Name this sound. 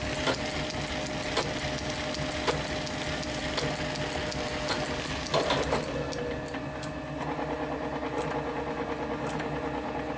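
lathe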